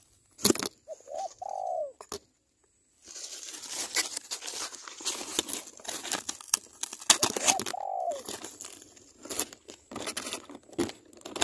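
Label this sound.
dove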